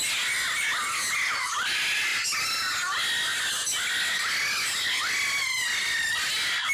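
A dense chorus of many birds screeching and squawking at once, shrill overlapping calls that keep up without a break.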